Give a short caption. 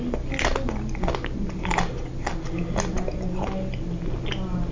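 Close-miked mouth sounds of a person biting and chewing the last of a chocolate-coated ice cream bar: many scattered short clicks and smacks. A steady low hum runs underneath.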